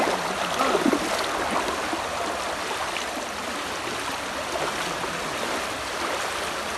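Floodwater running fast across a submerged road, a steady rushing wash of water around the legs of people wading.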